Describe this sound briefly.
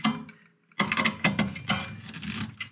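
A Picquic multi-bit screwdriver with a hex bit turning bolts into nutcerts (rivet nuts) to fasten a metal battery tray. It makes irregular scraping, clicking and rubbing as the driver turns and the hand works the tray.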